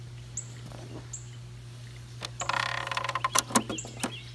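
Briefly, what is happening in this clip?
Plastic CD lid of a Sony CFD-S38 boombox being pushed shut by hand.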